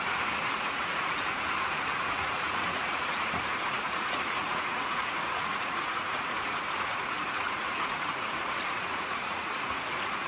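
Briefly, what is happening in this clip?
Steady rain falling, an even hiss with faint scattered drop ticks that slowly grows a little quieter.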